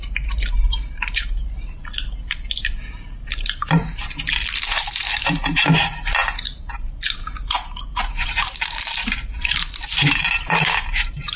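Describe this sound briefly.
Close-miked chewing and crunching of KFC crispy fried chicken: a run of crackling bites.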